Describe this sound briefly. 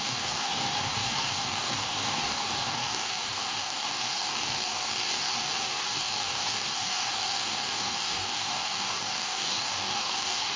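Electric motors and spur gear of a twin-motor RC truck running steadily at full throttle on 3S.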